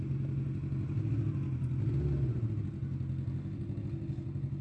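Kawasaki GT550's air-cooled inline-four engine running steadily, with a brief change in pitch about one to two and a half seconds in as the motorcycle is moved off slowly.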